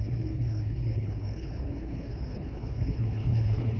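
An insect chirping in short, evenly spaced high pulses, a few each second, over a steady low rumble.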